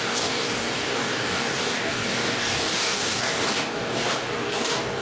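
Steady kitchen hiss with a faint hum, broken by two light knocks a little over a second apart near the end.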